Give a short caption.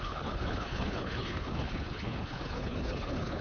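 Electric motor of a high-power Sur-Ron electric dirt bike whining at speed, its pitch wavering up and down with the throttle, under heavy wind buffeting on the handlebar-mounted microphone.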